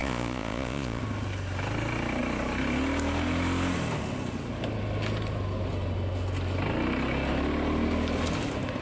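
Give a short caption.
ATV engine revving hard as the quad is ridden fast along a trail.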